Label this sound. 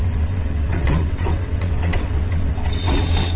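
excavator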